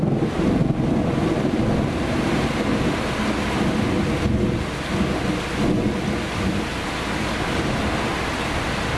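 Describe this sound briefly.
Thunder rumbling over steady rain.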